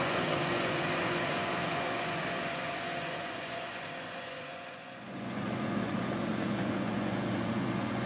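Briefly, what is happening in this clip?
Engines of a self-propelled forage harvester and a Farmall 806 tractor running steadily side by side while corn silage is chopped and blown into a wagon.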